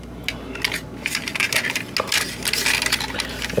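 Two small die-cast metal model cars being handled and shifted in the hands, giving a run of light, irregular clicks and taps as they knock against each other and the fingers.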